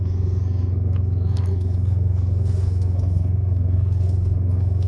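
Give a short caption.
Steady low drone of a parked semi truck's diesel engine idling, heard inside the sleeper cab. A few faint clicks and rustles sit on top of it.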